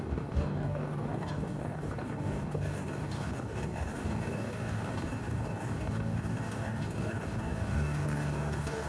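Small motorcycle with a sidecar running at a steady road speed, its engine a constant low hum under wind noise on the microphone and road noise.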